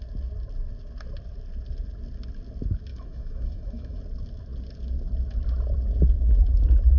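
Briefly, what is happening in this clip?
Underwater sound picked up by a camera in a waterproof housing: a muffled low rumble of water moving past, with scattered small clicks.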